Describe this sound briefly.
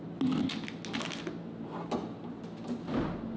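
Refrigerator handling: a few separate knocks and clicks as food and packaging are taken out of an open fridge.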